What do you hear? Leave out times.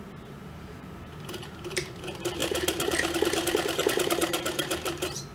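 MIECO sewing machine stitching a seam.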